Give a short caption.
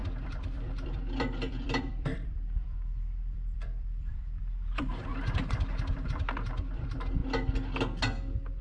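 Small gas engine on a wood chipper being pull-started: several short rattling pulls.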